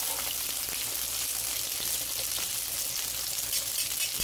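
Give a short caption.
Bread roll soaked in red chile sauce frying in a pan of hot oil, a steady sizzle as it browns.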